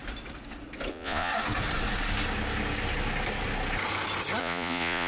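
Toyota Land Cruiser 60 engine starting about a second in, then idling steadily.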